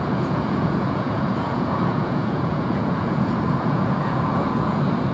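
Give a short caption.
Steady rumble and rush of an N700-series Shinkansen running, heard inside the passenger cabin.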